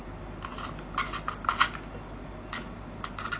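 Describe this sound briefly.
Marker pen scratching across a cassette tape's paper label in quick, irregular strokes as letters are written.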